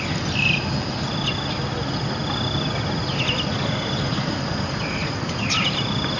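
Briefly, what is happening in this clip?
Outdoor insect chorus: one high, steady insect drone.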